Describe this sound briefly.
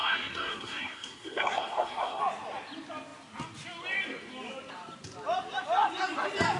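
Players' voices shouting and calling to each other across a football pitch, with a few short sharp knocks.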